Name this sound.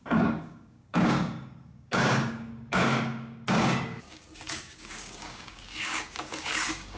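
hammer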